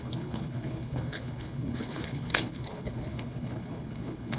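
Scissors snipping tags off flower stems: a few quiet clicks, the sharpest about two and a half seconds in.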